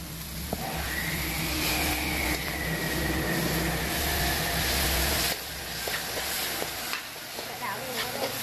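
Metal tongs turning chicken feet in an aluminium wok, with light sizzling and small clicks and scrapes of the tongs on the pan. For the first part a steady low engine-like hum sits over it, then stops abruptly about five seconds in.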